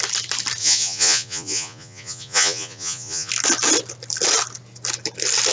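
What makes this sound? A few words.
packaging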